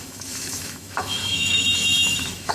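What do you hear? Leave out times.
A gloved hand mixing grated potato, onion and spices in a ceramic bowl: soft squishing and rustling, with a few light knocks against the bowl.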